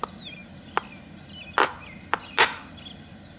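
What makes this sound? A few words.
knocks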